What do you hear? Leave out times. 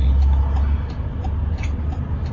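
Car cabin noise on the move: low engine and road rumble that swells and eases several times, with scattered small clicks and knocks.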